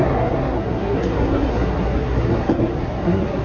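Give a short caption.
Running sound heard inside a Keikyu New 1000 series commuter train car with Toyo IGBT-VVVF equipment, the train moving at speed: an even rumble of wheels on rail with a steady hum and a few clicks.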